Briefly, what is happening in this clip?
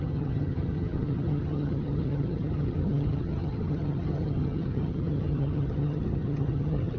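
Airbus A320 cabin noise on approach: a loud, steady low rumble of the engines and airflow over the fuselage.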